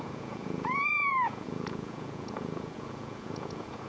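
A small kitten mews once about a second in, a single high cry that rises and falls. Around it, soft low purring and a few faint clicks.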